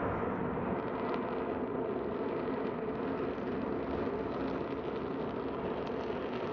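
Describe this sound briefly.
Soyuz-FG rocket engines at liftoff and during the climb, heard from afar as a loud, continuous rumbling roar.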